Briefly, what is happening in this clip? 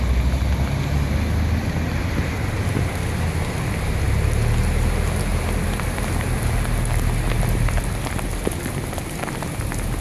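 Steady rain falling on a flash-flooded street.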